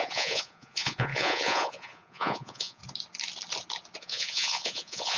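Paper-and-foil hockey card pack wrapper being torn open and crinkled, the loudest rip about a second in, followed by the stack of cards rustling and sliding in the hands.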